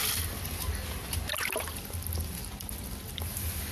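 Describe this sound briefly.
Live catfish thrashing in shallow water in a round pot, splashing and sloshing.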